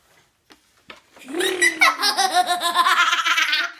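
Someone laughing, high-pitched and fast, in rapid ha-ha pulses. It starts about one and a half seconds in, after a near-silent moment with a few faint clicks, and runs for over two seconds, stopping just before the end.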